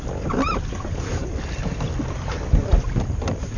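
Wind buffeting the microphone over open water from a kayak, with a brief distant shout about half a second in and a sharp low thump about two and a half seconds in.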